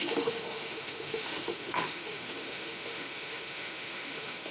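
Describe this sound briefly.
Tap water running steadily into a sink.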